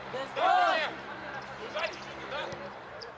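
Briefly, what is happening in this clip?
Players and coaches on a football pitch calling out to each other, in short shouts throughout.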